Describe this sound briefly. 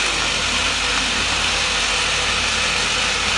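Vibratory bowl feeder running steadily, a constant mechanical buzz with hex bolts rattling against the stainless-steel bowl and feed track.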